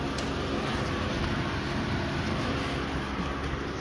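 A steady low mechanical hum with a faint hiss, holding level with no sudden knocks or clicks.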